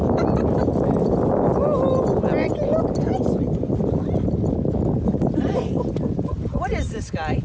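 Wind rumbling on a phone microphone outdoors, with irregular footsteps on dry grass and faint voices of people talking.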